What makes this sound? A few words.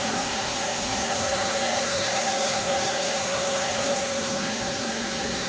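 noise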